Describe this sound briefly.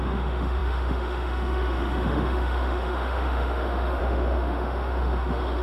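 Dark ambient noise soundscape: a constant low drone under dense crackling noise and a couple of steady hums.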